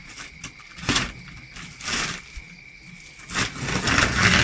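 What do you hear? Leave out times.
Ground maize pouring out of a woven plastic feed sack onto a heap of feed, with the sack rustling. It comes in a few short rushes.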